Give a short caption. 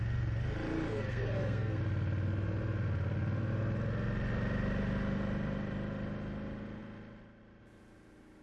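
A motorcycle engine runs at low road speed.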